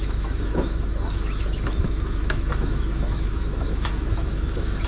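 A steady high-pitched trill like an insect's, over a low steady hum and a few light clicks.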